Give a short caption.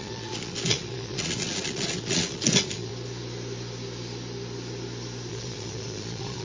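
Industrial sewing machine's motor running with a steady hum while the needle is idle.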